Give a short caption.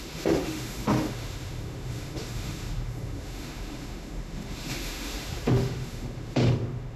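Mitsubishi hydraulic elevator.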